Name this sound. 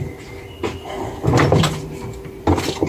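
heat gun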